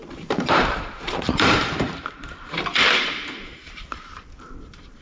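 Plastic front panel of a Frigidaire window air conditioner being pulled off and lifted away: several hollow plastic knocks and scrapes, the loudest about two and a half seconds in.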